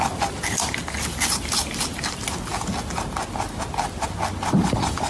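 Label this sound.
rabbit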